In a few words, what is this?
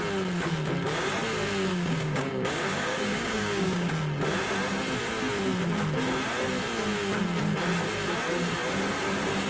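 car engine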